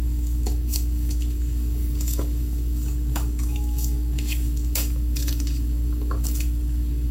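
Butter slime being stretched, folded and pulled apart by hand, giving a scatter of small sharp clicks and pops at uneven intervals. A steady low hum runs underneath.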